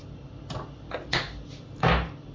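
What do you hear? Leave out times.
Spice jars being handled during seasoning: a few small scattered clicks.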